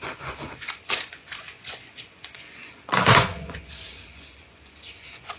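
Handheld tape runner being rolled over the back of a paper panel, a string of small rasping clicks as the adhesive is laid, followed by paper rustling and one louder sharp knock about halfway through.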